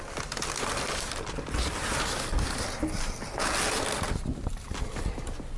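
Tissue paper rustling and crinkling inside a cardboard sneaker box as the paper is pulled open, with the loudest rustle a little past halfway.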